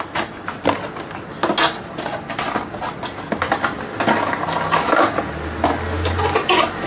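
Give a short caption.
Bubble wrap and plastic packaging rustling and crinkling as they are handled and packed back into a cardboard box, with many sharp irregular clicks and crackles.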